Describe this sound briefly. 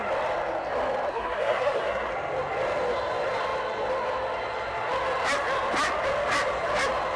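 Many dogs barking together in a large indoor hall, continuous and loud.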